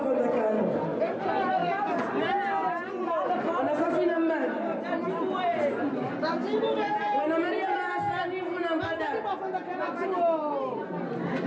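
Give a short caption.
Several women's voices talking over one another, some through microphones, with the echo of a large hall.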